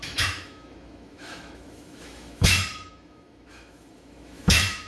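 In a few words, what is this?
barbell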